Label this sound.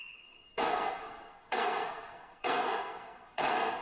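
whistle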